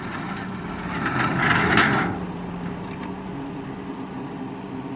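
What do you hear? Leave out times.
SUV engine running steadily under a tow load.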